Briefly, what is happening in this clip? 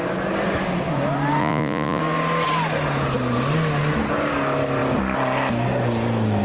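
Historic rally cars driven hard on a closed stage, one after the other: engines revving up and dropping back repeatedly through gear changes as each car approaches.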